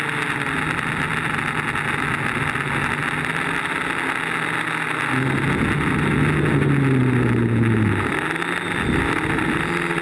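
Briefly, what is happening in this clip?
DJI Flame Wheel quadcopter's electric motors and propellers whining, picked up by the GoPro on board, over a loud steady hiss of prop wash and wind.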